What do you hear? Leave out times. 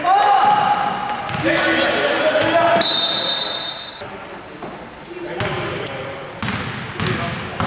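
Basketball bouncing on an indoor court floor during live play, with players and coaches shouting in a large sports hall.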